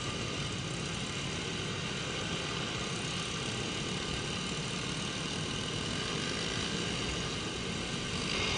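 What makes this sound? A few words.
motorcycle engine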